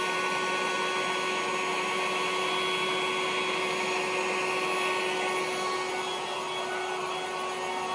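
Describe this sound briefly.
Electric air pump switched on.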